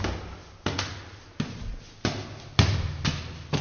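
Footsteps climbing stone stairs: a sharp step about every two-thirds of a second, each followed by a short echo.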